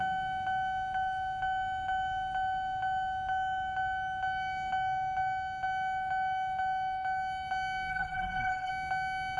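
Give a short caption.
Railway level-crossing warning bell ringing on one pitch, struck again and again at an even pace: the signal that a train is approaching and the barriers are closed.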